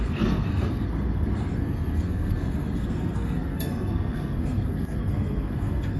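Cooking on a miniature wood-fired clay stove with a tiny steel pot of simmering tomatoes: a steady low rumble, and a light metal clink about three and a half seconds in as the small steel lid is lifted.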